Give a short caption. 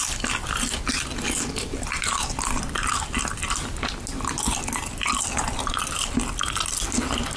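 Close-miked crunching of fried tteok (Korean rice-cake stick).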